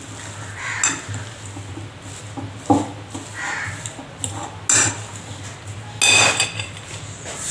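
Metal fork clinking and scraping against a ridged glass bowl while mashing and mixing boiled potato filling. Four sharp clinks come about two seconds apart; the loudest is near the end and trails into a short rattle.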